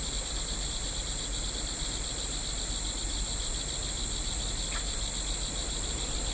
貢寮區福隆村, New Taipei City - Night road
Night road, Traffic Sound, Cicadas
New Taipei City, Taiwan, 29 July 2014, 18:50